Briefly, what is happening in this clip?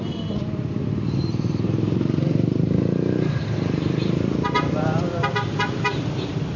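City traffic heard from a moving vehicle.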